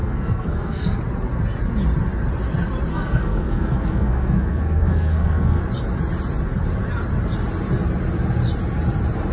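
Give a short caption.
City street traffic heard from inside a car cabin: a steady low rumble of engines and road noise, with indistinct voices mixed in.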